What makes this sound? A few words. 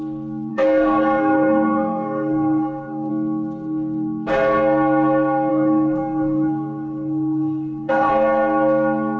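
church bell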